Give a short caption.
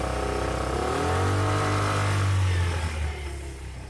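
Small engine of a Generac portable generator running right after starting on choke.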